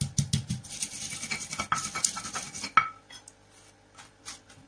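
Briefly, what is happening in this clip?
Stone pestle (ulekan) grinding and knocking on a stone mortar (cobek), crushing shallots, garlic and candlenuts into a spice paste: rapid repeated scrapes and clacks of stone on stone.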